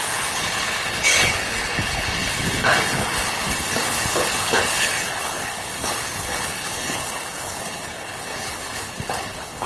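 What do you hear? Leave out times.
Beef masala sizzling in a stainless steel pot while it is stirred with a wooden spatula, the sizzle slowly dying down.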